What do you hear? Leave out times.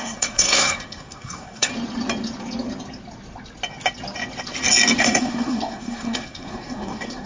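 Water trickling and splashing from the tap of a metal tin onto the blades of a small paddle wheel, with a few sharp metallic clinks and knocks.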